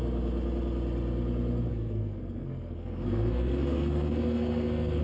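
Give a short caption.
Detroit Diesel 6-71 two-stroke diesel of a 1955 GM TDH-4512 bus, running with only a short 4-inch elbow on the exhaust manifold and no exhaust system, revving up and falling back again and again as the bus drives around.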